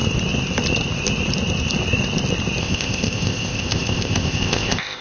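Wood campfire crackling, with scattered sharp pops, over a steady high-pitched night chorus. The sound cuts off suddenly about four and a half seconds in.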